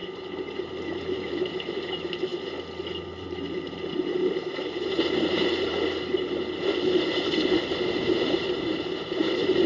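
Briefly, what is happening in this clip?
Water splashing and sloshing as a herd of African elephants wades and rolls in a waterhole, swelling and easing in loudness as they move.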